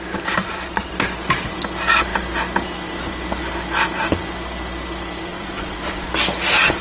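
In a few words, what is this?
handling noise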